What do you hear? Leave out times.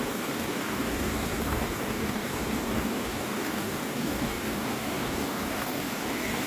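A small mountain stream splashing and rushing down a short cascade through a narrow rock cleft, a steady, even sound of running water.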